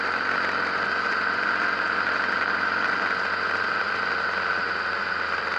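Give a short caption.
Harley-Davidson motorcycle riding at road speed: a steady engine drone mixed with heavy wind and road noise on the camera.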